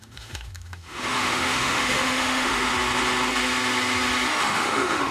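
Countertop blender running, blending a drink in its jar. The motor starts about a second in, runs steadily with an even hum, and winds down near the end as it is switched off.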